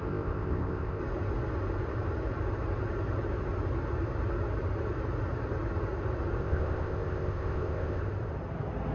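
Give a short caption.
Steady cabin noise of an Airbus A220-300 in cruise, a continuous engine and airflow rumble.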